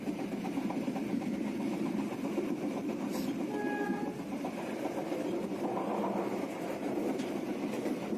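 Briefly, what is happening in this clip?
Steady running noise of the Walahar Express passenger train at speed, heard from inside a coach: wheels rolling on the rails, with a few sharp ticks.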